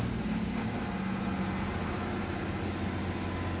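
Inside a Mercedes-Benz 1218 truck's cab: the diesel engine runs steadily as the truck drives slowly, under an even hiss of heavy rain and tyres on a waterlogged road.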